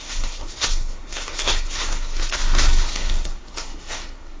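Wrapper of a 2019 Panini Stars & Stripes baseball card pack being torn open and crinkled by hand as the cards are pulled out, in a string of short, sharp crackly rustles.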